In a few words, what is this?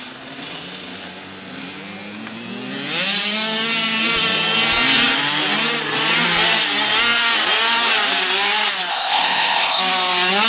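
dirt bike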